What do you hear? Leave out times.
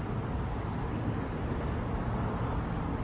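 Steady outdoor background noise: a low rumble with a light hiss above it, even in level throughout.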